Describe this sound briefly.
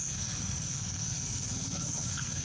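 Outdoor roadside ambience: a steady high hum and low rumble with scattered short chirps and a few sharp clicks.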